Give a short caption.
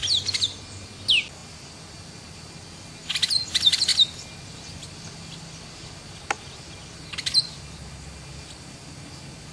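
Brown-and-yellow marshbirds calling.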